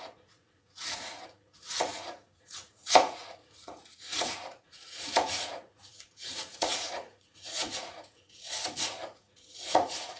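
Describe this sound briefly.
Kitchen knife slicing peeled apples on a plastic cutting board.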